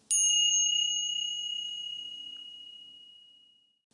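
A single high-pitched chime struck once, a quarter second in, ringing clearly and fading away slowly over about three and a half seconds.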